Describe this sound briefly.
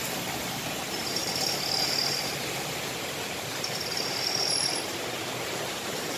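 Steady city road traffic: cars, buses and motorbikes passing on a busy street, a constant rumble with no sharp events.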